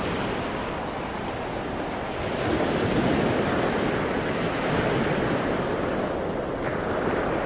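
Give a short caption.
Ocean waves washing.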